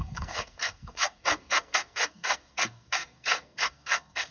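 Socket and extension turning the plastic oil filter housing cap back onto its threads, a short regular stroke about four times a second.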